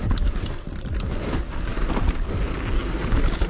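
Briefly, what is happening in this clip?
Mountain bike riding down a rooty dirt trail: tyres crunching over dirt and roots, with many quick knocks and rattles from the bike as it hits bumps, over steady wind rumble on the microphone.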